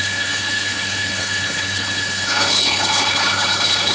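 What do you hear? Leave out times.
CNC router cutting a wood sheet: a steady spindle whine over a low machine hum.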